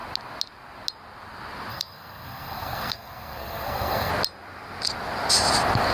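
Sharp clicks at irregular intervals: three in quick succession at the start, then spreading out to about one a second, with a low thump near the end. A faint steady high insect trill runs underneath.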